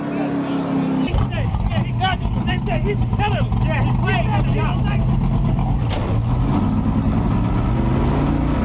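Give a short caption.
A V8 drag car run at full throttle, its engine pitch climbing and dropping back several times as it shifts up through the gears.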